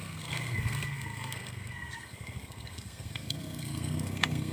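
A motor engine running steadily, its pitch rising near the end as it speeds up, with one sharp click just before the end.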